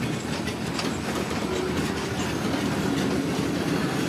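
Freight train of flatcars loaded with logs rolling steadily past: a continuous low rumble of steel wheels on rail, with irregular light clicks of the wheels over the rail joints.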